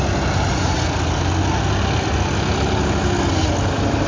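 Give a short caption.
Diesel farm tractor engines running under heavy load as they drag implements through sand: a continuous low drone whose pitch wavers up and down.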